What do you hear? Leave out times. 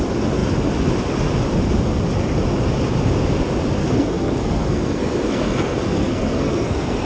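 Ocean surf washing against the rocks of a breakwater, a steady rushing wash, with wind buffeting the microphone.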